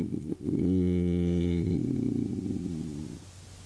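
A man's long, low hesitation sound in the middle of a sentence: a drawn-out 'e-e-e' on one pitch, held for about three seconds and trailing off.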